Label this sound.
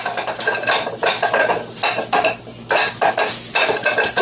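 wooden dummy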